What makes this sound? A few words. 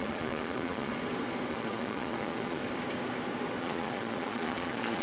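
microwave oven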